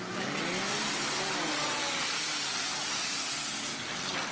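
Engines of several stripped-out old cars racing on a dirt autocross track. One engine revs up and down in the first half-second, then there is a steady noisy rush of engines.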